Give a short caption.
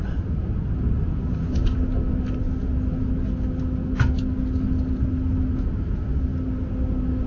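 Komachi Shinkansen (E6 series) train heard from inside the passenger car: a steady low rumble of running noise, with a few faint clicks.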